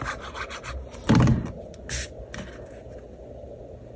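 Cardstock being handled and pressed onto a card front: faint rubbing and small ticks, a single sharp knock about a third of the way in, and a short brushing rub just past halfway.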